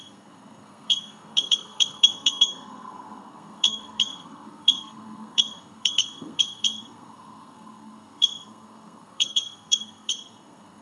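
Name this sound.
Geiger counter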